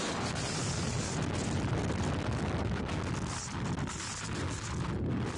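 Strong wind blowing hard across the microphone, mixed with the rush of a rough sea breaking around a small wooden boat. Loud and steady throughout.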